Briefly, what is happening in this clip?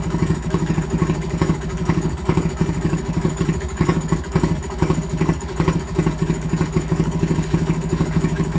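1935 Villiers WX11 single-cylinder stationary engine running steadily, an even rapid beat of firing strokes at a constant speed.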